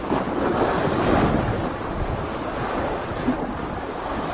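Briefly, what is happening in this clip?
Sea waves washing in, with wind rumbling on the microphone.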